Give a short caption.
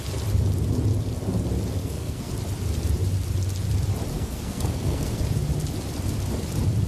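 Rain and thunder ambience: a steady hiss of rain with low rolls of thunder.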